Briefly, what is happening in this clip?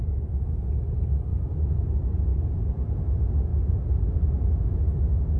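Steady low road and tyre rumble inside the cabin of a Tesla electric car cruising at highway speed, with no engine note.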